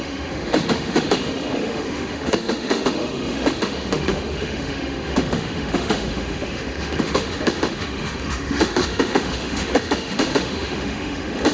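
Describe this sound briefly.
Freight train cars rolling past, steel wheels clicking rhythmically over the rail joints.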